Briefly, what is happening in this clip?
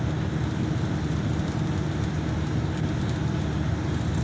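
Steady engine drone and road noise heard from inside a vehicle driving through a road tunnel, with a low, even hum.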